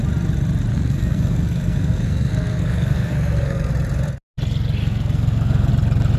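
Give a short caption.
John Deere tractor diesel engine running steadily under load while pulling a plough through the soil.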